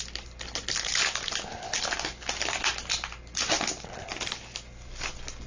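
Foil wrapper of a Pokémon trading card booster pack crinkling in irregular bursts as it is handled and pulled open by hand, with a sharper crackle about three seconds in.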